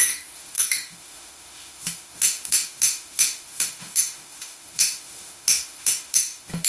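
Metal spoon clinking and tapping against a tin can and a ceramic bowl as wet cat food is spooned out: a run of sharp, irregular clicks, several a second, with a longer, louder noise near the end.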